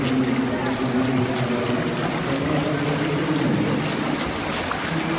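Indoor swimming-pool hall ambience: a steady, echoing wash of water and hall noise with indistinct voices murmuring in the background.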